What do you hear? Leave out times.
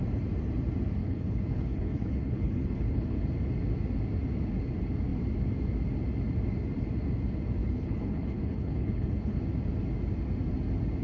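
Airbus A321 cabin noise heard from a passenger seat during the descent: a steady drone of engines and airflow, strongest in the low end, with a faint high steady whine over it.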